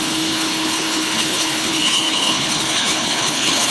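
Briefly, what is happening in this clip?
Homemade turbojet built from a Cummins VT-50 diesel turbocharger spinning up, with several turbine whines rising steadily in pitch over a rushing noise that builds and grows louder.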